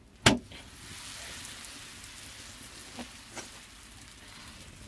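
A large sheet of flatbread dough slapped onto a hot iron griddle from a bread cushion with one sharp smack, then a steady sizzle as the dough starts to cook on the hot iron. Two faint clicks come a little past the middle.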